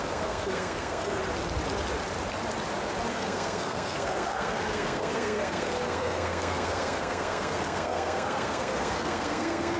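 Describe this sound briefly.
Steady rain falling on a roof, an even hiss that holds without a break.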